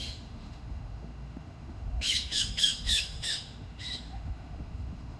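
A Japanese Chin's breathing with faint, scattered pops, the strange pops that can signal a breathing or heart problem in small toy dogs. Cutting across it is a quick run of about six loud, high-pitched calls in the middle, with a single call near the start and another just after the run.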